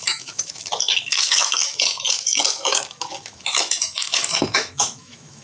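Foil Pokémon card booster pack wrapper crinkling and crackling as it is torn open and the cards are pulled out, dying away about five seconds in.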